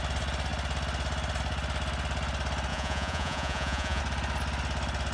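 Riding lawn mower's small engine running steadily with an even, rapid pulse, coming in abruptly just after the start.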